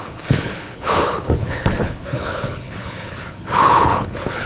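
A tired climber breathing hard in a few heavy breaths and gasps, with the strongest breath just before the end.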